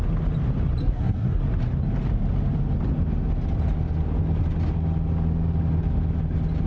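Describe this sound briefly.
Car engine and road noise heard from inside the cabin while driving, a steady low drone whose pitch shifts slightly, with a few faint knocks.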